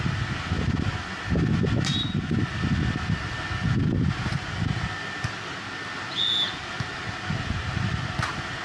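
Wind buffeting the microphone in irregular low gusts, with a few sharp smacks of a volleyball being hit during a beach volleyball rally.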